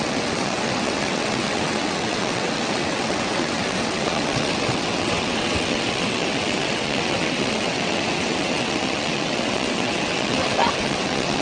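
Steady rush of a shallow mountain stream's flowing water, with the splashing of a dog bounding through it, heaviest around the middle.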